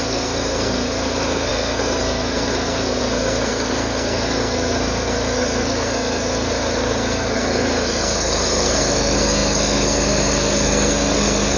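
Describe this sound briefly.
Portable bandsaw sawmill's gas engine running steadily as the saw head travels along a tulip poplar log.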